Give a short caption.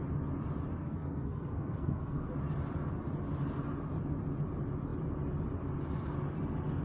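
Car driving slowly: a steady engine hum and tyre noise, heard from inside the car.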